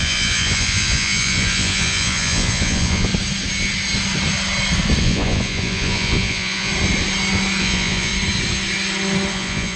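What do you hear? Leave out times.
Electric angle grinder and sanders grinding down a sailboat's hull and steel keel, running with a steady high whine.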